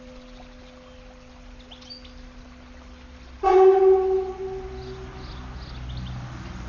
Drée, France - Point d'Ouïe 1
Inauguration du 1er point d'ouïe mondial - Soundwalk - 18/07/2015 - #WLD2015